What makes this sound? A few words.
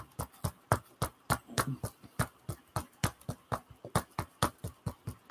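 ink pad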